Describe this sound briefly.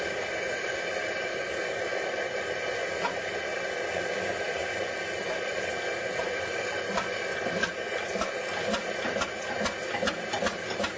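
Steady hissing roar of the propane starting burner heating the hot head of a 15 HP Fairbanks Morse Type Y oil engine.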